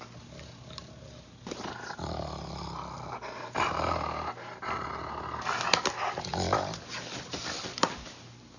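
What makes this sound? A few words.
dog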